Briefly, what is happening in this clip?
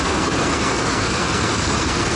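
Maggia river water rushing through a narrow rock gorge and pouring over small cascades: a steady, full rush of whitewater.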